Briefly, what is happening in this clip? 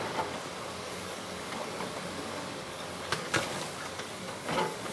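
Caterpillar excavators' diesel engines running steadily while the buckets dig, scrape and knock into broken concrete and soil, with irregular metallic clanks and crashes of rubble.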